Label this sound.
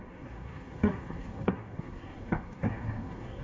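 fireworks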